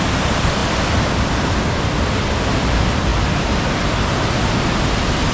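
Fast-flowing river water and a waterfall in full spate: a loud, steady rush of white water.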